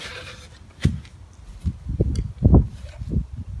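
Knocks and thumps from a wooden ramp board being moved and set up: a sharp knock about a second in, then several dull thumps, the loudest about three-quarters of the way through.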